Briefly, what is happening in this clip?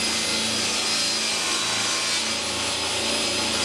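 Table saw running and ripping a thin 9 mm board, a continuous steady cutting noise.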